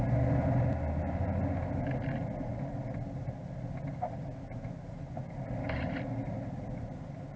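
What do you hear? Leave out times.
Off-road 4x4 driving over a rough dirt and sand track.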